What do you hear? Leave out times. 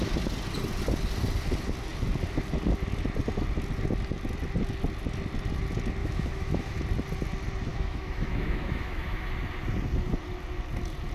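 Bicycle rolling along an asphalt road: a continuous low rumble with frequent small rattles and knocks, and a faint steady hum throughout.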